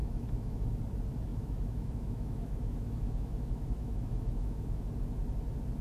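Jeep Grand Cherokee Trackhawk's supercharged 6.2-litre V8 running steadily, heard as an even low rumble inside the cabin.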